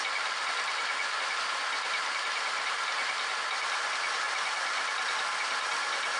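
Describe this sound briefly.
Homemade metal lathe running and turning a steel motor shaft, the cutter taking a cut: a steady whirring hiss that holds even throughout.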